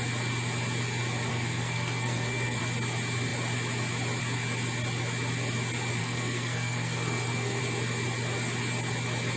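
Steady low hum with even hiss and a faint thin high tone, unchanging throughout, with no clicks or other events.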